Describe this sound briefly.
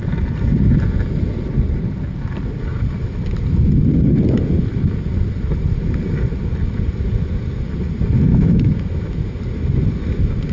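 Pintail longboard's wheels rolling over asphalt with wind buffeting the camera microphone, a low rumble that swells and eases several times.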